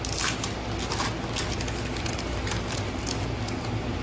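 Foil wrapper of a Panini Select basketball card pack being torn open and handled, giving scattered crinkling crackles and a few sharp ticks over a low steady hum.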